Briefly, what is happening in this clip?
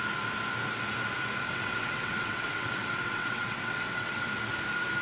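Schubeler 93mm HST carbon-fibre electric ducted fan running at high power: a steady high-pitched whine over rushing air.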